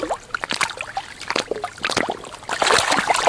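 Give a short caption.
Water splashing and sloshing in the shallows as a large fish thrashes and is grabbed by hand.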